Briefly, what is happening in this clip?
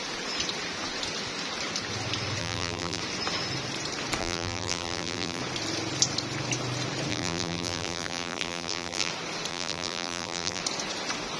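Steady rain falling on wet ground and puddles, a constant hiss with the patter of individual drops.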